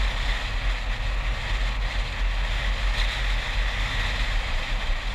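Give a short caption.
A car driving steadily along a road: wind rushing and buffeting over a camera microphone mounted above the hood, with road and engine noise underneath.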